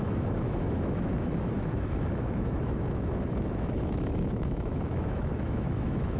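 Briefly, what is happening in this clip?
Loud, steady rush of freefall wind buffeting a skydiver's helmet-mounted camera microphone.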